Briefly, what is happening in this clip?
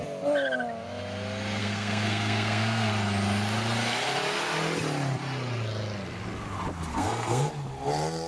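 Competition cars' petrol engines revving hard as they accelerate up a hill climb one after another, the pitch climbing and dropping repeatedly with each gear change.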